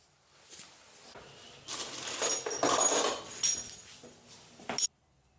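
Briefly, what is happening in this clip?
Metal hand tools clinking and clattering as someone rummages through a toolbox. The sound starts faintly, gets busier, and ends on a sharp clink.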